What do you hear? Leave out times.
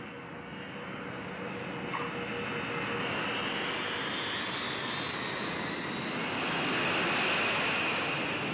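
Boeing 720 jetliner's four jet engines at takeoff power on the takeoff roll. The engine noise swells as the plane accelerates toward and past.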